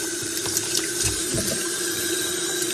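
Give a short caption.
Tap water running steadily from a sink faucet, pouring onto a capuchin monkey sitting under the stream and splashing in the basin. The stopper has been pulled, so the sink drains instead of filling.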